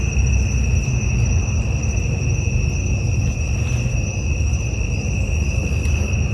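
Crickets trilling steadily in a continuous high-pitched chirr, over a low rumble.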